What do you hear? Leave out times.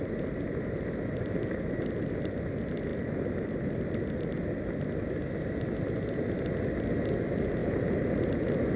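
Wind buffeting the microphone of a camera on a vehicle moving along a road: a steady low rushing noise.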